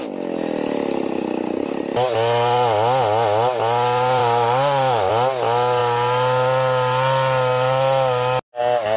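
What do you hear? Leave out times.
Stihl 070 two-stroke chainsaw running at full throttle while ripping ulin (ironwood) timber lengthwise into planks, its pitch wavering under the load of the cut.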